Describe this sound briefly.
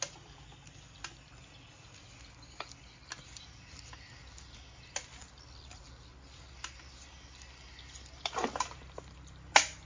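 Plastic baskets being handled and set down on a brick wall, giving irregular knocks and rattles in clusters.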